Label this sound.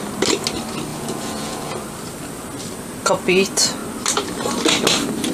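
spice container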